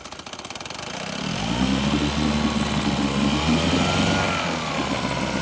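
Vintage two-stroke outboard motor with its cowling off, catching after a pull-start and picking up to a steady run about one and a half seconds in, its speed swelling slightly and settling again around four seconds in. It runs because the carburetor float has been bent level, so the needle valve now shuts off the fuel.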